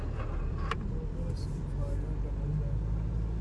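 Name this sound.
car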